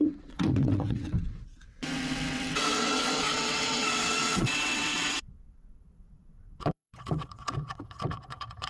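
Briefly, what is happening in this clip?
Small cordless screwdriver driving screws into wood.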